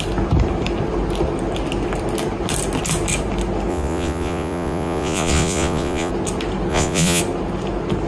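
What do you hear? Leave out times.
A small plastic ball clicking and clattering against a plastic basket as a kitten bats and grabs it, in irregular clicks and short flurries of knocks.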